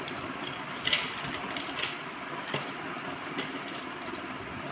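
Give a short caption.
Parle-G biscuits being snapped and crumbled by hand into a bowl: scattered small cracks and clicks over a steady background rush.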